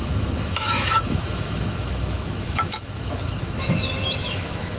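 Sliced mushrooms scraped off a wooden cutting board into a pot on a portable gas stove, a brief rustle about a second in, over a steady high hiss. A sharp click near three seconds, then a few short, high chirps about four seconds in.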